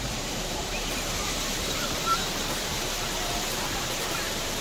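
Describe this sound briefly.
Rushing stream water pouring over boulders below a small waterfall, a steady even rush.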